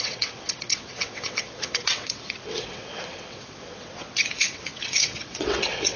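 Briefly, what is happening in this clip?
Small irregular clicks and ticks of tiny screws and a magnetic screwdriver as the chassis of a 1/64 diecast truck is screwed back together.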